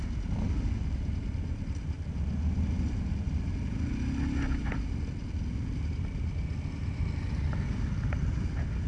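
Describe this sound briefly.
Motorcycle engine running steadily at low cruising speed, heard from the rider's own bike, with wind rumble on the microphone.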